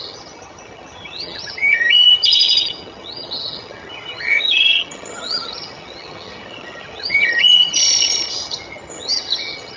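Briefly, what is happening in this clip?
Birdsong ambience.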